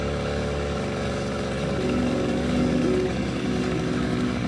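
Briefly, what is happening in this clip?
Small engine of a motorized bike running while it is ridden.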